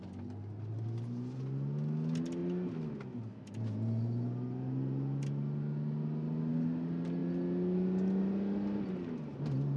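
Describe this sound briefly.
2007 BMW 328i's inline-six engine accelerating hard through the gears, heard from inside the cabin.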